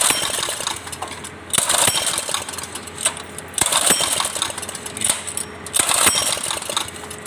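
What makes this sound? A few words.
small engine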